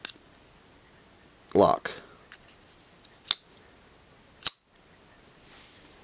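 Kershaw Offset folding knife being worked open and shut in the hand: a few sharp, separate metallic clicks of the blade and lock.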